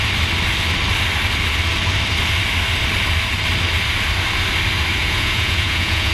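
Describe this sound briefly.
Sport motorcycle cruising at steady highway speed: a steady engine drone under a heavy rush of wind buffeting the microphone.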